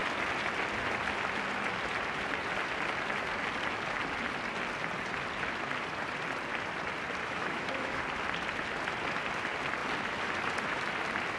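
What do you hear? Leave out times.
Theatre audience applauding steadily through a ballet curtain call.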